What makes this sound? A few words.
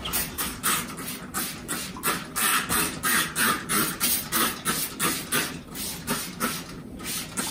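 spray bottle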